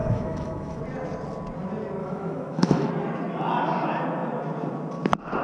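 Cricket ball impacts in an indoor net hall: two sharp cracks, one about three seconds in and a louder double crack just after five seconds, over a steady background of hall noise and distant voices.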